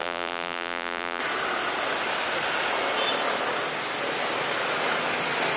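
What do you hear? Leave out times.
Steady jet aircraft engine noise at an airport apron.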